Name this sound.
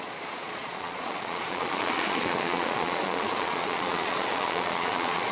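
passing train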